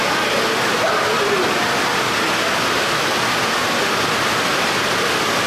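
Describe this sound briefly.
Heavy rain pouring down in a steady, loud hiss of downpour that stays even throughout.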